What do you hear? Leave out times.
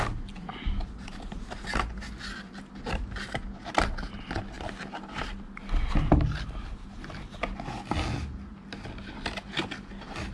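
Cardboard packaging and a clear plastic blister tray being handled, rubbing, scraping and tapping in short, irregular rustles and clicks.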